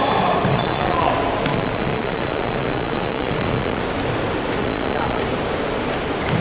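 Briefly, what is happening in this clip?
Referee's whistle.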